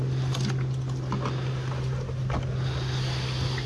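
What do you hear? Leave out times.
Steady low hum of a small electric air pump, the live-bait aerator, with scattered clicks, snaps and knocks of mangrove branches and cord handled against a plastic kayak hull while the kayak is tied off.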